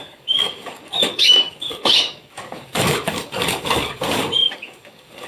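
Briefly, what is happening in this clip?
Canaries fluttering against the wire of a small cage among the rustle of a plastic bag held over the cage door, with several short chirps.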